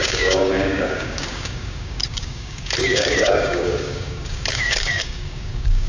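Press cameras' shutters clicking in short rapid bursts, about four times, over a low voice.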